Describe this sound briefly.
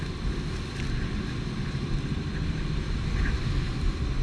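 Jet boat on rapids.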